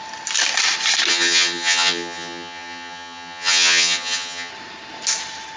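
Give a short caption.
Clear plastic protective film being peeled off a hard plastic charging case, crinkling and crackling in a few short bursts.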